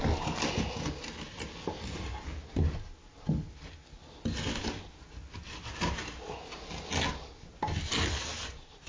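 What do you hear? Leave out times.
Hand trowel scraping and smoothing damp sand-mix mortar (deck mud) on a shower pan bed, shaving down a high spot.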